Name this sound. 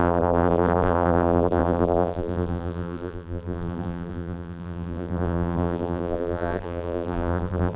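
wind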